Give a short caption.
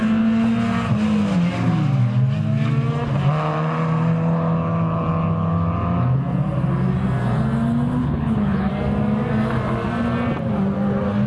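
Renault Clio rally car engines revving hard on a circuit, pitch climbing and dropping repeatedly through gear changes and lifts off the throttle.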